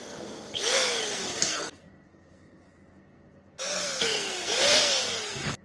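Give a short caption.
Electric balloon pump running in about seven short bursts with brief pauses between, inflating small latex balloons; within each burst its whine falls in pitch several times.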